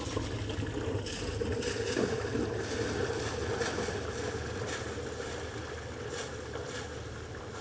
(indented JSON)
{
  "title": "La Louvière, Belgium - Lift for boat",
  "date": "2018-08-15 11:50:00",
  "description": "This is a lift for boats. It's working only with water and nothing with engines. Here, it's a walk around the lift, from the bottom to the top, a small boat is ascending the canal. The boat is called Ninenix and have no IMO number. Very windy day, bad weather and curious span effects because lifts are moving very huge quantities of moving water.",
  "latitude": "50.49",
  "longitude": "4.18",
  "altitude": "106",
  "timezone": "GMT+1"
}